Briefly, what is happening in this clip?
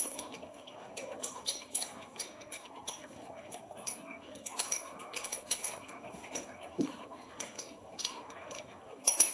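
Chopsticks clicking and tapping irregularly against porcelain rice bowls and plates while two people eat, with a few brief hissy eating noises.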